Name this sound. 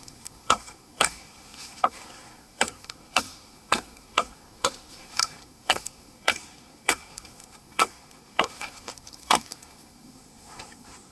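hand saw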